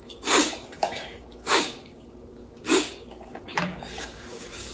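About five short, sharp sucking breaths and slurps, unevenly spaced, from a person eating extremely spicy noodles.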